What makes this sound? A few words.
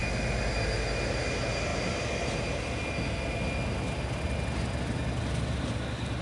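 diesel locomotive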